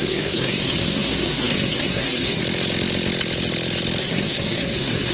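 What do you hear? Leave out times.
Small air-cooled brush cutter engine running at a steady speed, its exposed flywheel spinning.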